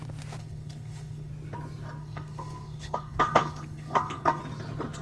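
Metal clinks and knocks as the cylinder head of an antique water-cooled gas engine is fitted onto the cylinder. A faint metallic ringing is followed by a few sharp clanks about three to four and a half seconds in.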